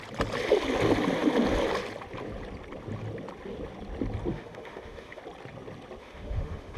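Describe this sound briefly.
Paddles of a large multi-person canoe dipping and pulling through the water in uneven strokes, with water splashing and rushing along the hull close to the microphone.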